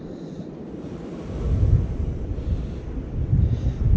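Wind gusting on the microphone over a steady wash of surf on the rocks. The rumbling gusts grow stronger from about halfway through.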